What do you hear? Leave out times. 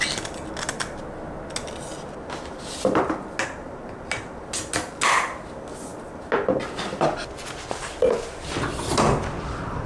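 Plastic broom-and-dustpan parts and their cardboard packaging being handled.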